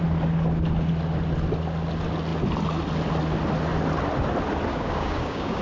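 A motorboat's engine droning steadily across the water, stopping about four seconds in, over waves washing against jetty rocks and wind on the microphone.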